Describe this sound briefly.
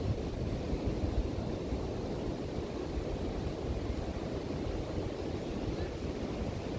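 Ocean surf breaking on the beach as a steady wash, with wind buffeting the microphone and adding a low rumble.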